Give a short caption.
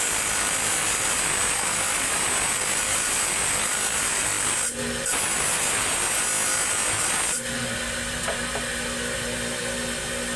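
Steel tari blade being ground and sharpened on a motor-driven grinding wheel: a rough grinding noise in three long spells, with short pauses where only the wheel's steady motor hum remains.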